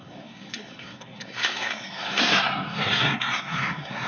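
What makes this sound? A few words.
plastic sheet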